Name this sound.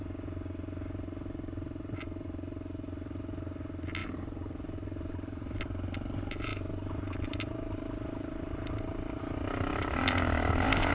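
ATV engine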